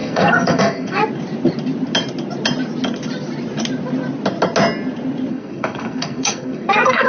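Hammer striking a steel chisel held against the axle nut at a wheel hub, staking the nut into the axle's groove to lock it. Two hard metallic strikes about four seconds apart, with lighter taps and clinks of metal tools around them.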